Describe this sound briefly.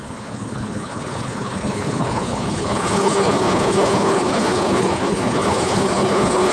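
Seibu 10000 series limited express electric train passing through the station at speed without stopping.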